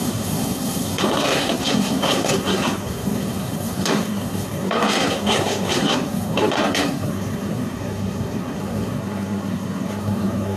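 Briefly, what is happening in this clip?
Potato cubes sizzling in oil in a stainless steel frying pan over a steady hum.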